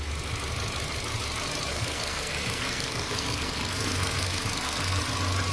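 2012 Ford Fiesta's four-cylinder petrol engine idling with a misfire on cylinder 3, its low beat uneven. The misfire comes from a failed head gasket letting coolant into that cylinder.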